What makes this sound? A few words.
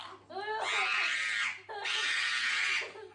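dog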